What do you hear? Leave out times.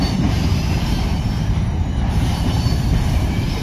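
Union Pacific double-stack intermodal freight train rolling steadily past at close range: a continuous rumble of well-car wheels on the rails, with faint high-pitched wheel squeal and scattered clicks from the rail joints.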